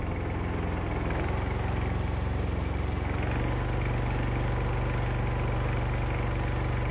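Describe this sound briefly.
Mokai motorized kayak's engine running through a prototype ES-kape 2.0 muffler, a loud steady drone.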